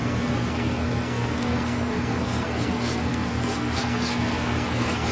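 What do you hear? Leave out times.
A steady appliance hum runs throughout.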